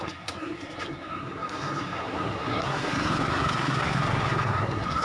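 A motor vehicle passing by: its engine and road noise swell up over a couple of seconds, are loudest a little past the middle, then fade away.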